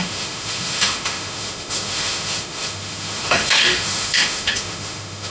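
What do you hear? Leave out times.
Clothes hangers clicking and clacking against a metal wardrobe rail while coats rustle as they are pushed along and pulled out.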